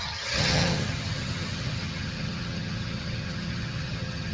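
Car engine revving up briefly about half a second in, then idling steadily.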